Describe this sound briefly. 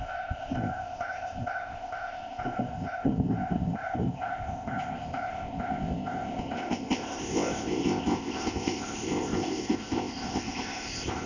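Japanese level-crossing warning bell ringing continuously with a pulsing two-tone ring.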